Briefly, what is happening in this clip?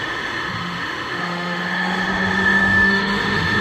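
KTM motorcycle engine under track riding, revving up through the gears and easing off into corners.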